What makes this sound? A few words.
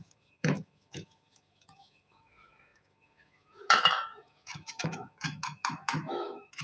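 glass bowl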